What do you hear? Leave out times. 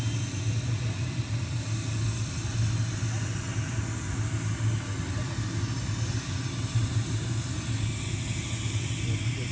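Low, fluctuating rumble of wind buffeting the microphone, with faint talk underneath.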